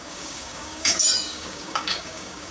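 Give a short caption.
Kitchenware clinking and knocking on a countertop as bottles, a plate and a cleaver are handled: about six sharp separate clinks.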